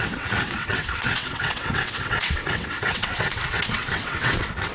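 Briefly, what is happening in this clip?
A dog panting steadily, with sharp crinkles and clicks from a plastic bubble-wrap bag being handled and wrapped.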